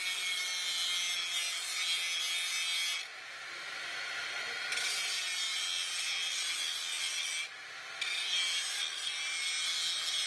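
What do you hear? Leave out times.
Power grinder grinding steel: a steady, gritty whine that falls off briefly several times as the wheel is lifted and set back on the metal.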